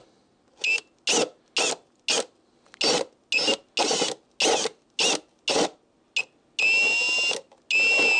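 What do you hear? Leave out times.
Cordless drill with a step drill bit cutting a hole for the needle valve through a model aircraft's engine cowl.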